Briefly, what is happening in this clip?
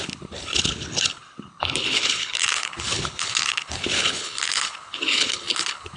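Dry mung beans stirred and scraped around inside a silicone ear model, crunching and rattling close to the microphone.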